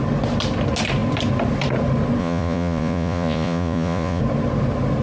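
Steady low room hum, with a few soft clicks and rustles of handling between about half a second and two seconds in, and a couple of fainter ticks later.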